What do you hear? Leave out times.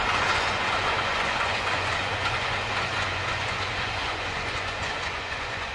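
Class 55 Deltic diesel locomotive, driven by two Napier Deltic two-stroke engines, hauling a passenger train past: a steady engine drone with wheels clicking over the rail joints.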